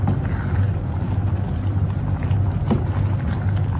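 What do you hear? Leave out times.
Coconut cream simmering and bubbling in a pan over a gas burner, with a steady low hum underneath. A wooden spatula stirring the crabs and prawns gives a few light knocks against the pan.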